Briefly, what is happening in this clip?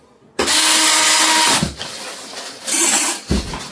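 A foam RC jet airframe is handled and turned over on a padded cradle. There is a click.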